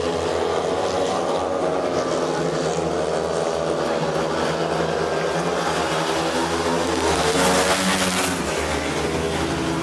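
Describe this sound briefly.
Four speedway bikes, 500 cc single-cylinder methanol-burning engines, racing flat out round a dirt oval in a steady high-revving pack.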